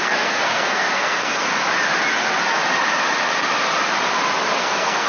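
Water park pool ambience: a steady rush of moving, splashing water with faint, indistinct voices in the background.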